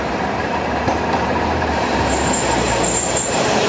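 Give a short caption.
Classic four-axle Peter Witt-type Milan tram running past on street track, its wheels and running gear clattering on the rails.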